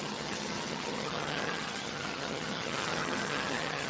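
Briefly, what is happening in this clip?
Steady rushing noise of the swollen Godavari River in flood.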